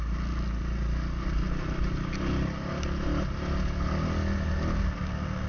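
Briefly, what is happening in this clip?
Dirt bike engine running under riding load, its note rising and falling with the throttle, with clattering from the bike over the rough dirt track.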